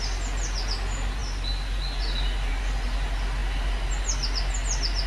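Small birds chirping in the background: runs of quick, high, downward-sliding chirps near the start and again near the end, over a steady low hum and hiss.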